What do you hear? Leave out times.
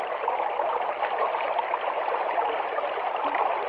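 Shallow creek running over stones: a steady rush of flowing water with small irregular splashes.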